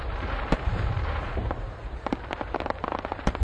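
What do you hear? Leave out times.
Fireworks.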